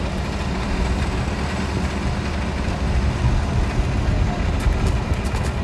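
Toyota 80 Series Land Cruiser winch truck's engine running steadily with a low rumble, with a brief low thump near the end.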